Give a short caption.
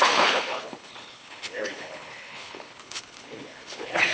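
Indistinct talking among several people in a large gym hall, with a few sudden sharp knocks or clanks.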